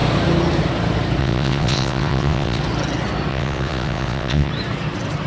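Low steady rumble of a motor vehicle engine, slowly fading, with a small thump a little over four seconds in.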